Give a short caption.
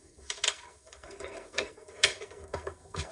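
Scattered small clicks and light clatter as a screwdriver and screws work on the plastic case of a portable CD radio cassette player.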